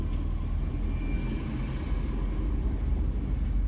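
Steady low rumble of a car driving slowly, heard from inside its cabin: engine and road noise.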